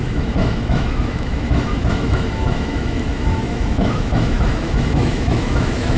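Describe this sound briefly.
JR 285 series Sunrise Seto sleeper train rolling slowly into the platform.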